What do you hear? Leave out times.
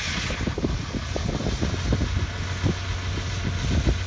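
Saturn sedan's four-cylinder engine revving hard in a burnout, its drive wheels spinning against the ground.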